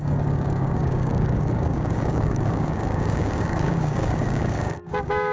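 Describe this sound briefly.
Suzuki Raider 150 Fi's single-cylinder four-stroke engine running as the motorcycle is ridden.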